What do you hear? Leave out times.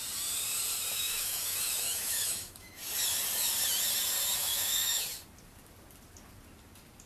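Electric drive motor and gearbox of a radio-controlled Scania 8x8 dump truck model whining as it drives.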